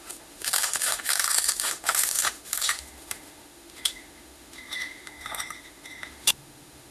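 Dry sheet gelatin crackling as it is handled into a glass bowl of ice water, a run of dense crinkling about two seconds long. A few light clinks with a faint glassy ring follow, then one sharp click near the end.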